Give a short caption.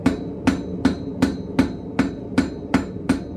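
Blacksmith's hammer striking steel on an anvil: a few scattered blows.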